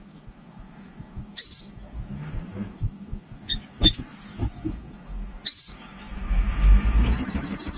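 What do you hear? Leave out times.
Small songbird singing in a 'metallic' style.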